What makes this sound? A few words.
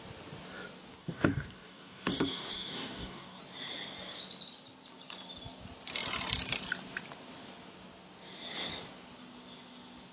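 birds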